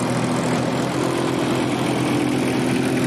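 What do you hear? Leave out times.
Ride-on miniature railway trains running along the track. First comes a steady engine drone as a rake of wagons passes.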